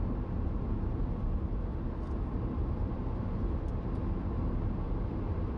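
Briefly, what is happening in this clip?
Car driving at about 55 mph, with steady road and engine noise heard from inside the cabin.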